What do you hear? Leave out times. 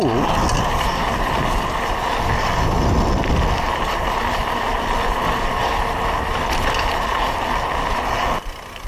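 Wind and road noise from riding a bicycle on tarmac, picked up by a handlebar-mounted camera.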